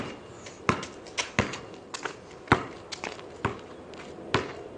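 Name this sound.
basketball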